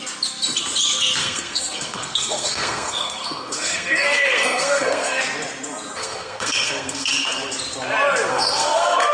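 Pickup basketball on a hardwood gym floor: a basketball bouncing and sneakers squeaking in short bursts, with players calling out, all echoing in a large hall. The voices are loudest near the end.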